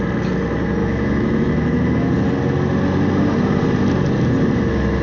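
MAN NL223 city bus's diesel engine and Voith DIWA three-speed automatic gearbox pulling the bus along at a steady pace, heard from inside the passenger cabin. A loud, even engine drone with a low rumble underneath.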